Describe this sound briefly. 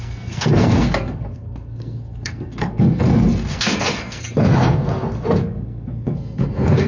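A metal clothes dryer being tipped and shaken, its sheet-metal cabinet clunking and loose coins rattling inside it, in a series of irregular clattering bursts.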